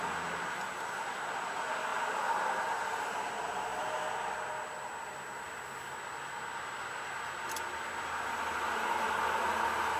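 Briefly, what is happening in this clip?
Cloth rubbing and brushing right against the microphone, a rough rustle that swells and fades in several long waves.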